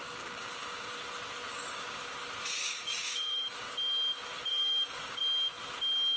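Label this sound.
truck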